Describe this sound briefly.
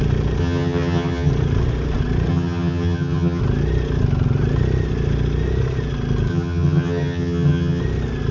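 BMW R 1250 GS Adventure's boxer-twin engine running steadily at low trail speed, heard from the rider's seat.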